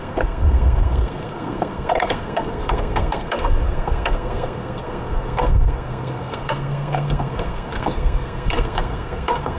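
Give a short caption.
Wrench clicking and clinking on the arbor bolt and blade guard of a Milwaukee miter saw as the blade is being taken off: an irregular scatter of small metal clicks and taps, with a couple of dull thumps from handling the saw.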